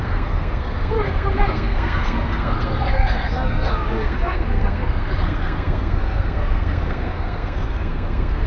People's Square park, Shanghai - walk in the park
Walking through the Recreation Area, Binaural recording, Zoom H6+ Soundman OKM II
Shanghai, China, 23 November 2013